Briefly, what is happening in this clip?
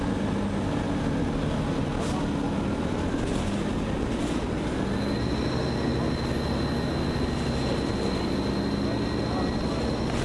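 Orion V CNG transit bus under way, its engine running steadily and loud.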